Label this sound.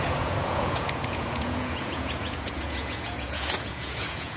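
bird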